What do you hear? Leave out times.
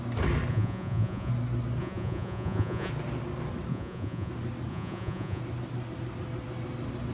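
Kemper SP125L spiral mixer's motor running with a steady hum.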